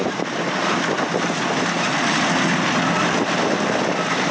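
Kubota DC-93 rice combine harvester running steadily as it cuts ripe rice, with wind buffeting the microphone.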